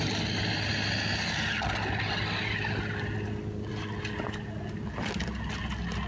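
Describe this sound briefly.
Small electric RC car's motor whining as it drives on the road.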